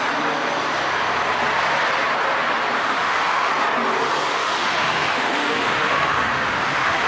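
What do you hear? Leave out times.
A steady stream of classic muscle cars driving past one after another, their low engine notes swelling and fading with each pass over continuous tyre and road noise.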